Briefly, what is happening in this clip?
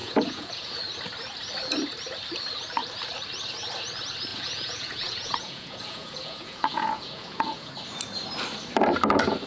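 Banana leaves crinkling and rustling now and then as hands fold them.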